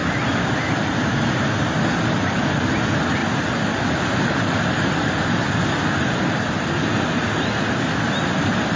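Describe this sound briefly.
A small mountain waterfall: water pouring over rock into a shallow pool and rushing around boulders, a steady, even rush of falling water.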